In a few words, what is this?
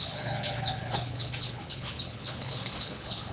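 munia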